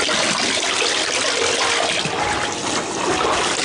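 Water from a bathtub tap pouring into a bath covered in bubble foam, with small splashes as a toddler's hand plays in the stream.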